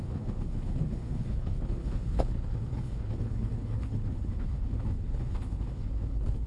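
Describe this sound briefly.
Car driving slowly up a mountain road, heard from inside the cabin: a steady low engine and tyre rumble with a few light knocks.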